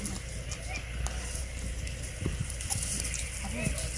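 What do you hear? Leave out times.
Goats eating apple pieces from a hand.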